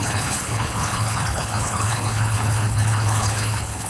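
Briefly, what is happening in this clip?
Shallow creek babbling and trickling steadily over rocks.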